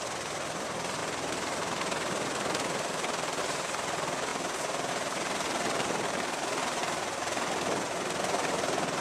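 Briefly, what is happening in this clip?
MV-22 Osprey tiltrotor's turboshaft engines and proprotors running, a steady loud rotor noise with a faint high whine, as the aircraft spools on deck and lifts off into a hover.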